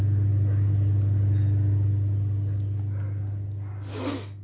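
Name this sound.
hum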